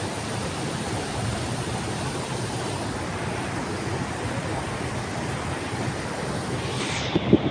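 Fast-flowing stream rushing over rocks below a waterfall, a steady, even wash of water noise. A few short knocks near the end.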